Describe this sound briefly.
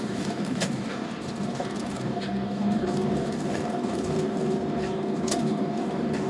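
Steady engine and tyre hum heard inside a taxi's cabin as it drives along a city road.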